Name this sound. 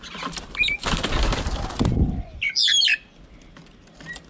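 myna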